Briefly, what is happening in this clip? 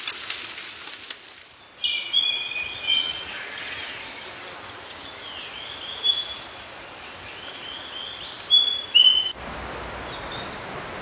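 Fire crackling with dense, rapid pops over a steady high whine.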